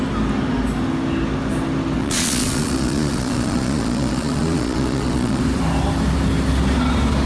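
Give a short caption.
A large diesel vehicle, most likely a bus, idling steadily.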